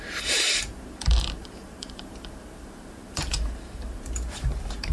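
Computer keyboard keystrokes and mouse clicks, scattered and fairly quiet, with a short rush of noise about half a second in and low thumps from the desk.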